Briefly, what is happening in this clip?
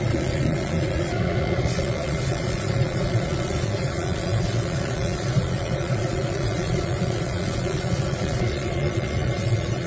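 Sandblasting cabinet blast gun hissing steadily as abrasive grit strips a jackhammer part.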